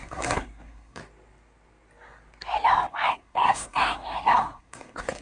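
A crinkly plastic snack bag rustles briefly as a hand reaches in. After a short pause, a woman's soft voice is heard for about two seconds.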